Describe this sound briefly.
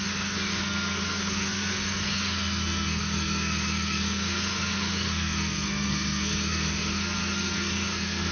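Small electric power tool motor running steadily with a high whine that dips slightly a few times, over a low hum, as it is used to polish a small metal part.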